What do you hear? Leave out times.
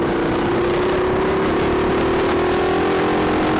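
Small 48 cc four-stroke semi-automatic mini chopper engine, heard from the rider's seat while riding. Its pitch climbs steadily under throttle.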